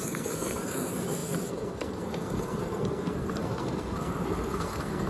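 Live-steam model locomotive running along its track: a steady noisy rush with light clicks from the wheels and running gear. A high hiss of steam drops away about two seconds in.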